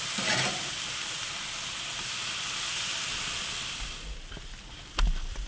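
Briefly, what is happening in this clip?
Beef steaks sizzling on a hot grill grate as they are turned with metal tongs.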